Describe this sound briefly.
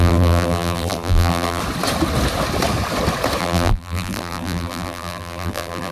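Pool water splashing as a child beats the surface with his arms and hands, with repeated sharp slaps on the water.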